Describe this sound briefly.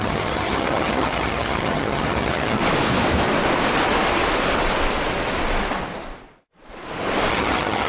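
Small sea waves washing onto a rocky, sandy shore.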